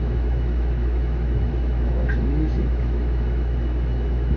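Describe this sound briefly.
Huawei Vision S smart TV's menu navigation sounds, played through the soundbar: short, soft, high blips, a dozen or so at irregular intervals as remote buttons are pressed, over a steady low hum.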